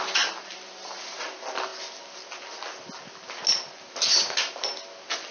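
Footsteps crunching and shuffling over a debris-strewn floor, with a few sharp clinks a little under three and a half seconds in and around four seconds in.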